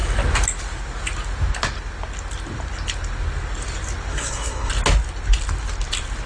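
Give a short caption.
Eating sounds: scattered small clicks of metal chopsticks and the chewing of a pan-fried meatball patty.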